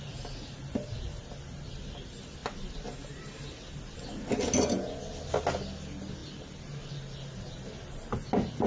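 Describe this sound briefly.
Sheet-metal ballast box and hand tools being handled on a workbench: scattered clicks and knocks.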